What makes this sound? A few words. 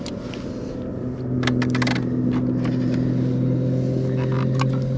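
trolling motor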